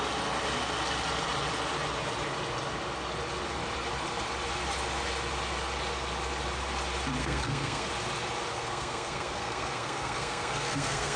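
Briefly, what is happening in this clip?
Stir-fried vegetables and pork simmering in a pot: a steady sizzling hiss.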